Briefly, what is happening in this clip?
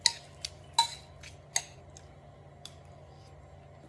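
Metal spoon clinking against a ceramic bowl as a rice bowl is stirred and mixed, about seven irregular clinks with a brief ring.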